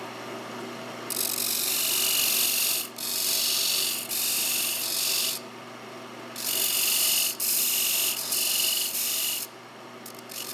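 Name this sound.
wood lathe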